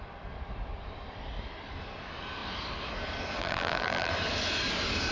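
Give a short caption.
Jet aircraft passing close on landing.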